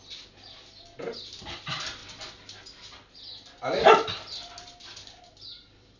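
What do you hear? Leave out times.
Cocker spaniel barking.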